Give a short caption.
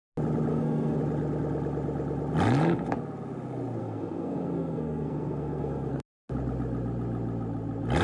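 2010 Ford Mustang GT's 4.6-litre V8 with reworked exhaust, heard at the tailpipes.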